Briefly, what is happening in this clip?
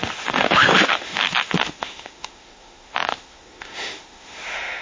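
Winter clothing rustling and boots crunching on snow as a person steps up and sits down on a folding stool.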